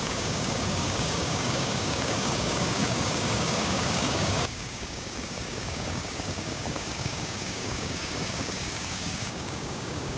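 Rushing floodwater: a river in spate pouring over a weir, a steady rush of noise that drops abruptly to a quieter rush a little under halfway through.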